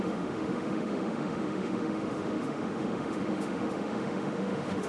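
A single sharp click as the signal generator's power switch is turned on, then a steady low hum and hiss.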